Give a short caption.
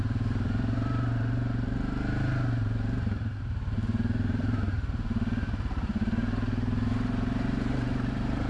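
ATV engine running as the quad is ridden, its pitch rising and falling with the throttle.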